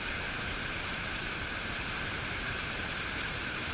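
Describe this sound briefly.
Steady rushing of a fast river current over riffles.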